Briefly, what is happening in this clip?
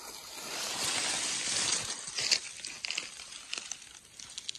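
Footsteps rustling and crunching through dry leaf litter and twigs on a forest floor, with a few sharp little cracks.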